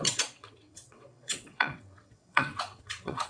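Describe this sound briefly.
Wooden spoon scraping and knocking against a ceramic plate while gathering saucy black-bean noodles, in a run of irregular short clicks and scrapes, with chewing in between.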